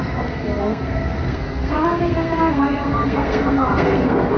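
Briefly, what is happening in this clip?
Electric commuter train running, heard from inside the car: a steady rumble of wheels on rail under a steady electric motor whine.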